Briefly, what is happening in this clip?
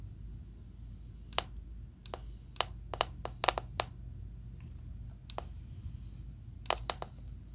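Sharp, unexplained clicks coming through a Midland F20 FRS walkie-talkie monitoring a channel, in irregular clusters over a low hum.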